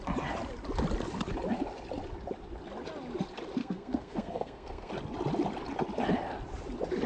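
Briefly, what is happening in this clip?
Shallow trout stream running over a rocky riffle, with irregular splashes and sloshing of water.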